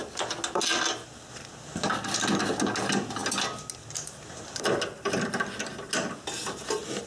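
Hand ratchet clicking in short, quick runs as the bolts holding a metal battery tray are loosened, with scattered knocks of metal on metal.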